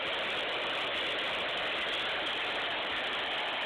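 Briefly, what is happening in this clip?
Steady rushing noise from riding a bike fast along a paved lane, wind on the microphone mixed with rolling and rattling.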